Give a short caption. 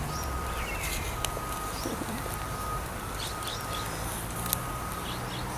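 Birds chirping outdoors, short high chirps and a short note repeated over and over at one pitch, over a steady low hum.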